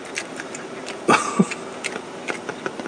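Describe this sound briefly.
A cat chewing a piece of fried swimming crab, with small crisp crunching clicks scattered throughout.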